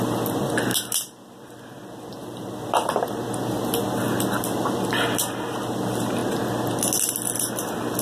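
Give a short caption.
King crab leg shells cracking and being picked apart by hand, with close-up eating sounds.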